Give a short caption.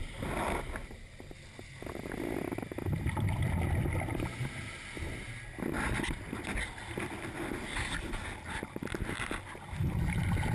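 Scuba diver breathing through a regulator underwater.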